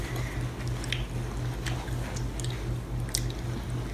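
People chewing jelly beans with their mouths, giving small scattered sticky clicks and smacks. A low hum runs underneath.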